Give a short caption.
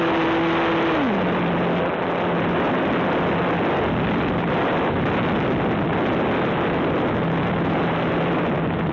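Onboard sound of a Hobbico Superstar .40 trainer RC plane's engine.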